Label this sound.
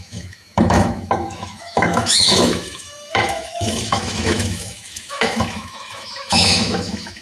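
stirring pot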